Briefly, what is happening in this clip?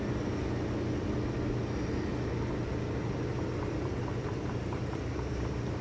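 Takeuchi tracked excavator's diesel engine running steadily as the machine tracks away, growing gradually quieter.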